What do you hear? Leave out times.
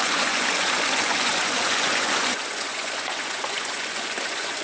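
A shallow, rocky creek running and trickling over stones in a steady rush of water.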